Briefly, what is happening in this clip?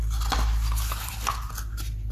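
Gloved hands handling and prying a scooter's plastic turn-signal lens and rear fender: an irregular string of plastic clicks, scrapes and knocks.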